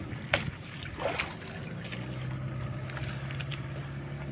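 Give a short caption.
A fishing boat's engine running at a steady low pitch while towing a boat whose own engine has stalled; the hum fades and returns. Water splashing and sharp knocks against the wooden hulls.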